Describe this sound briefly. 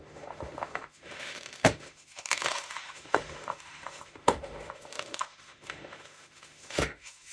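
Gym chalk mixed with cornstarch being crushed and crumbled: irregular crunches and crackles, with quieter powdery crumbling in between.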